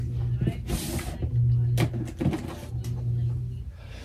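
Small clicks and knocks of supplies being handled and set down while nail foils are fetched, with a brief rustle about a second in. A low hum comes and goes underneath.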